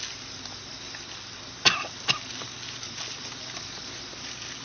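Two short coughs, about half a second apart, from a person eating.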